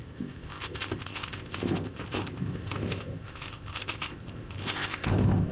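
A 3x3 speedcube being turned very fast in a sub-5-second solve: a rapid run of light plastic clicks, ending in a loud slap on the Stackmat timer pads about five seconds in as the solve is stopped.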